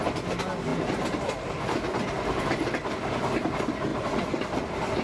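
Narrow-gauge railway carriage running along the track: a steady rumble of the wheels on the rails with frequent clicks and clatter.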